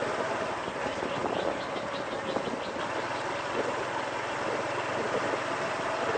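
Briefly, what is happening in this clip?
Motorbike engine running steadily while riding, with wind and road noise mixed in.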